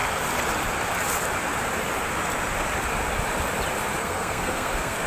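Steady wind rushing over the microphone outdoors, an even noise with no clear events in it.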